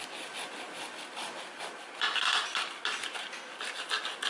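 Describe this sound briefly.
First a steady low rumble inside a car cabin, with one sharp click. After a cut, a kitchen knife saws through a toasted quesadilla wrap on a ceramic plate.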